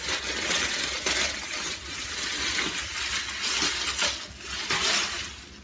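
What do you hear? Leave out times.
Plastic wrapping and paper rustling and crinkling as wrapped goods are handled in a packed box.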